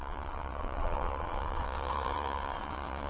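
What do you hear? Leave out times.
Steady outdoor vehicle noise.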